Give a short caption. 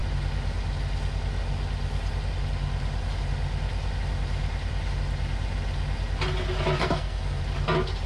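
Kubota U10 mini excavator's diesel engine running steadily at idle, with about nine short clanks and scrapes of metal as the bucket and machine shift on the loading ramps.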